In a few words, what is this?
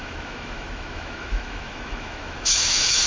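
spray gun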